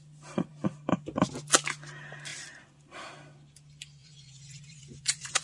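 Paper and die-cut lace paper strips being handled and laid on a wooden worktable: soft rustles and a few light taps, with a cluster of taps near the end. A faint steady low hum runs underneath.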